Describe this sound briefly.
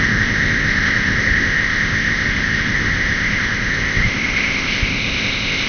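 Steady, faint hiss of background noise from the microphone, with a thin higher band running through it and no distinct events.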